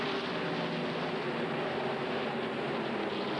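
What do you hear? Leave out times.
A field of stock-car V8 engines running hard on the opening lap.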